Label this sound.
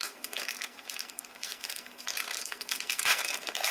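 foil wrapper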